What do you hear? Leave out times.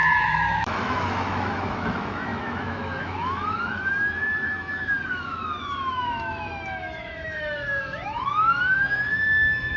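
Fire engine sirens on emergency response.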